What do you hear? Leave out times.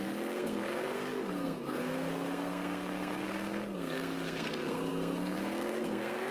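Car engine held at high revs during a burnout.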